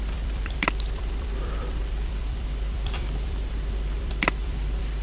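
Two sharp computer mouse clicks about three and a half seconds apart, with a fainter tick between them, over a low steady room hiss.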